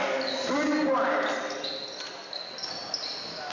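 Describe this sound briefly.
Basketball game in a large gym: the ball bouncing on the court amid a steady mix of players' and spectators' voices and shouts, louder in bursts.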